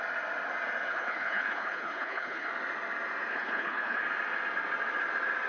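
Radio-controlled model trucks driving, their electric motors and gearboxes giving a steady high whine.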